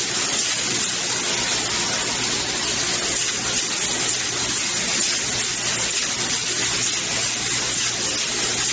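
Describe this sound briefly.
Automatic steel wire mesh welding machine running: a steady loud rushing, hissing noise over a low hum.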